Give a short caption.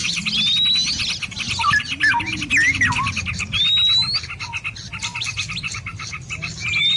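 Recorded songbirds singing in a dense mix.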